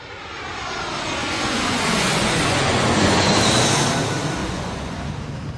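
Airplane passing overhead: a rushing engine noise that swells to its loudest about three seconds in and then slowly fades.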